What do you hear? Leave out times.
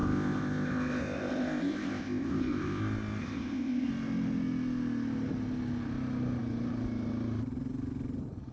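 Dirt bike engine running hard as it is ridden, its pitch climbing and dropping again and again with throttle and gear changes.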